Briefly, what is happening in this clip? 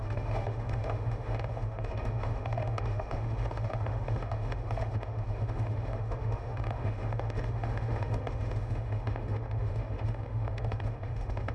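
Bicycle rolling over brick pavers and rough pavement, heard through its handlebar-mounted camera: a steady low rumble of road vibration and wind, with frequent sharp clicks and rattles as the wheels hit bumps and joints.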